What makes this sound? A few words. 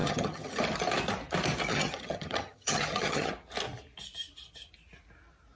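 piping tips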